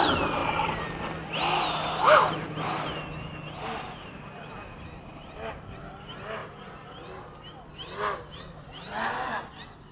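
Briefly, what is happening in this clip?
Electric ducted fan of an 80mm RC jet whining, its pitch sweeping up and down several times with short throttle runs.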